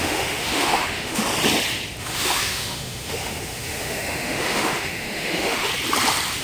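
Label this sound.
waves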